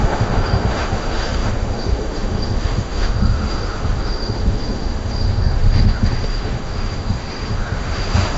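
Night insects chirping, a high, even, pulsing trill with fainter chirps beneath it. Under it, a few footsteps and rustles from people walking through undergrowth, with low handling rumble on the microphone.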